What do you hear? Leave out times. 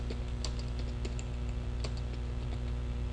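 Typing on a computer keyboard.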